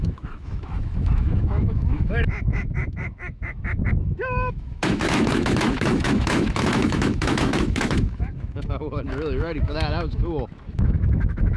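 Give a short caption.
Waterfowl calling: ducks and geese in a series of rapid repeated calls.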